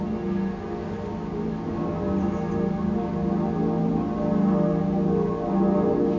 Soundscapes > Urban
Church bells ringing from a small church in a village. Sounds of people and some traffic can be heard. Birds are chirping and ravens are cawing. An idyllic lazy Sunday in the village.